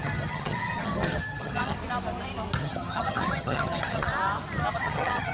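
A volleyball struck twice with sharp slaps about a second and a half apart, amid the shouting voices of players and onlookers.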